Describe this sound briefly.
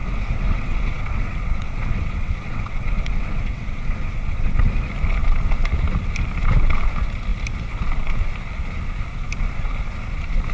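Mountain bike ridden over a rough gravel farm track: a steady low rumble of the tyres and the shaking bike, with scattered small clicks and rattles.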